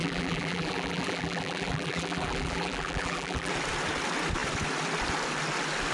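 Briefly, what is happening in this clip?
Shallow mountain stream running over stones, a steady even rush of water.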